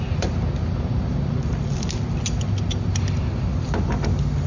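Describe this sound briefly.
A handful of small, sharp clicks as metal license plate screws and a screwdriver are handled and started into the plastic plate bracket, over a steady low background rumble.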